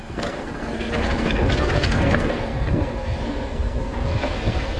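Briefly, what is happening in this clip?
Mountain bike ridden fast on a dirt trail.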